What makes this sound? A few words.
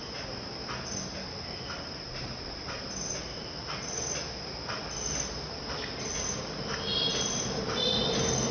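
insect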